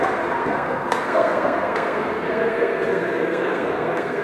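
Badminton rackets hitting shuttlecocks, a few sharp strikes, over a steady background of many indistinct voices in a sports hall.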